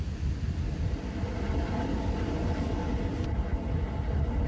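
Steady low rumble with a faint hum above it; a thin high hiss drops away about three and a half seconds in.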